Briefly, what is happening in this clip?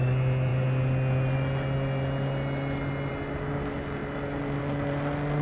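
Scale P-51 Mustang RC model's motor and propeller, picked up on board, running at high throttle with a steady whine and rushing air, its pitch creeping slightly upward.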